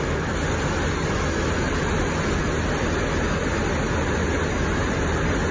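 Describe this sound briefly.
Steady rush of water pumped up the slope of a standing-wave surf simulator, a dense hiss with no breaks.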